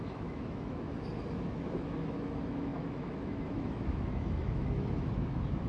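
China Railway DF11G diesel locomotives hauling a passenger train in slowly: a steady rumble with a faint engine hum, growing a little louder near the end.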